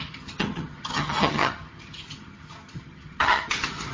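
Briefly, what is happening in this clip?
Kitchen handling sounds while a pre-workout drink is made up in a water bottle.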